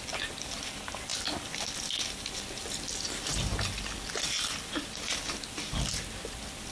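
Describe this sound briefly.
A person chewing a crispy breaded fried chicken cutlet, faint, with scattered sharp crunches of the coating.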